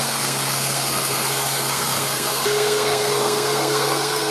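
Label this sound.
jigsaw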